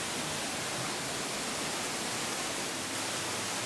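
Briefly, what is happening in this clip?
Man-made waterfall on a log flume ride, pouring off rockwork into the flume water in a steady rush of falling, splashing water.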